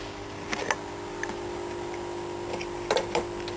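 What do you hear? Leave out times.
Irregular sharp clicks and taps, about a dozen in the first three-quarters, from the fluffy ball on a wire spring of a cat scratcher toy as a cat's paws bat at it. A steady hum runs underneath.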